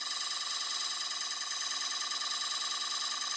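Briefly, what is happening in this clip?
A turning tool cutting beads into a spinning maple platter on a wood lathe.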